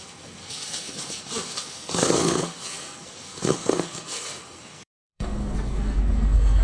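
Saint Bernard puppy snoring in its sleep, with two louder snores about two and three and a half seconds in. After a cut, a loud, steady low rumble takes over for the last two seconds.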